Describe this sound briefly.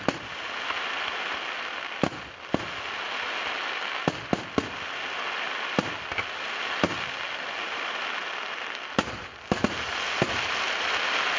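Daytime fireworks display.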